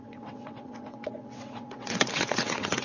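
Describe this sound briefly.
Crumbly cookie being bitten and chewed close to the microphone, a scatter of small crisp crunches over a steady low hum.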